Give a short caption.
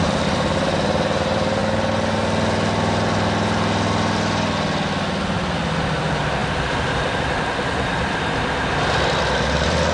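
A boat's engine running steadily, its pitch slowly rising and falling in waves as the throttle changes.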